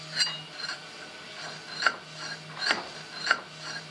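Hand-tool work on steel: about five short, sharp scraping strokes at irregular intervals, over a faint steady low hum.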